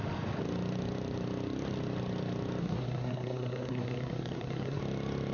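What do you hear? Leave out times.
Predator 459 single-cylinder engine driving a crosskart through a CVT, rising and falling in pitch with the throttle over a rough trail.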